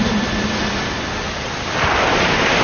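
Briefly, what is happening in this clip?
Sea water rushing and splashing around a breaching humpback whale.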